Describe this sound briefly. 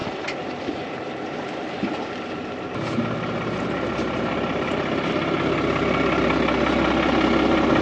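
Toyota LandCruiser 300 Series' twin-turbo V6 diesel working in low-range four-wheel drive, towing a tandem-axle caravan across soft, slippery ground.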